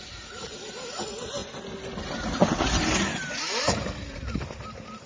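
Zero FX electric dirt bike riding up and passing close by, its motor whining up and down in pitch with the throttle. It is loudest as it goes past, about two and a half to three and a half seconds in, then fades as it rides away.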